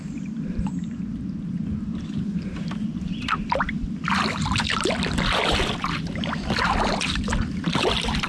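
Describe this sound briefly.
Kayak paddle strokes, the blades dipping and splashing with water dripping off them, in a steady run.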